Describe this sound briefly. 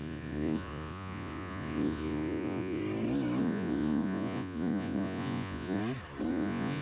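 Yamaha YZ125X's two-stroke single-cylinder dirt bike engine, revving up and down again and again as it is ridden off-road.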